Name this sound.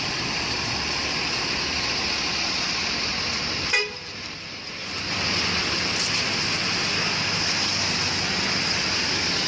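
bus engine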